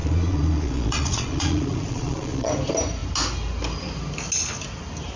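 A steel mixer jar knocking against an aluminium kadhai as ground dal powder is shaken out of it: about six sharp metal clinks, the loudest in the middle, over a steady low hum.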